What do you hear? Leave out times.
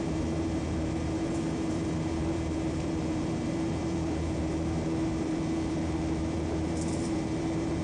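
Boeing 737-800's CFM56 jet engines running at climb power, heard from inside the passenger cabin.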